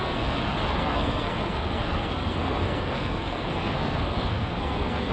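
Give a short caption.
Steady rushing wind on an outdoor microphone, buffeting unevenly at the low end, with no distinct events.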